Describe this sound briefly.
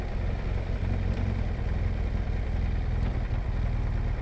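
BMW R1200GS Adventure on the move, heard from its helmet/bike camera.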